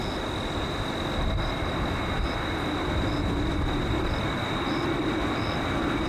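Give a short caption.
Jet engines of the L-1011 TriStar carrier aircraft running on the runway before takeoff.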